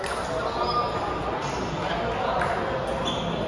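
A few sharp clicks of table tennis balls striking tables and bats, spaced a second or so apart rather than in a rally. They sound over a steady background of voices in a large, echoing hall.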